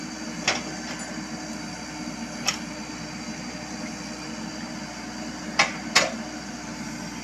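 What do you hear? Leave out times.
Komatsu PC78US mini excavator's diesel engine running steadily as it digs.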